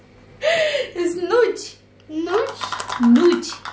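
Voices of a young child and a woman talking, words that were not made out.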